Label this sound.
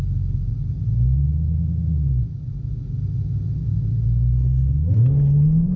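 car engine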